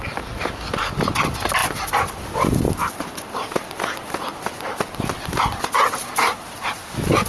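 Golden retriever close by, panting and making short whimpering sounds, with many crisp clicks and crunches throughout.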